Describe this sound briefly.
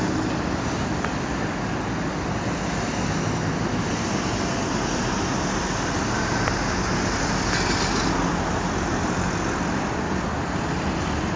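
Steady outdoor drone of road traffic and construction-site machinery, with no single event standing out.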